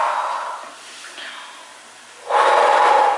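A woman taking two deep, calming "woosah" breaths: the first blown out through pursed lips and fading over about a second, the second coming about two and a half seconds in.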